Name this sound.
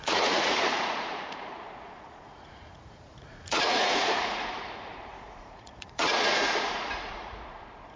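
revolver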